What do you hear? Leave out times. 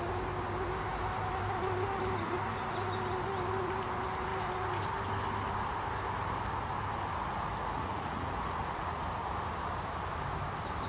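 Steady, high-pitched chorus of insects trilling continuously in the background.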